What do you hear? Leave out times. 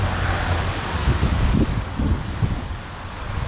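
Wind buffeting an outdoor camera microphone.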